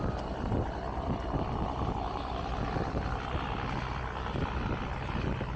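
Tourist river boat's engine running steadily under way, with the rush of water and wind and frequent low thumps of wind on the microphone.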